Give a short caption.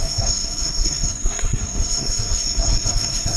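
Night insects trilling.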